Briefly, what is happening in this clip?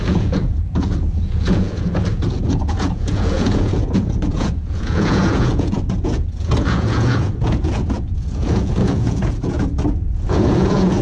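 A snowmobile's skis and track scraping, clunking and rattling as it is dragged up an aluminium ramp onto a trailer: a string of short, irregular scrapes and knocks over a steady low rumble.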